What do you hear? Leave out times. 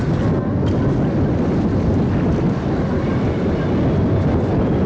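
Wind buffeting the camcorder microphone: a loud, steady rushing noise.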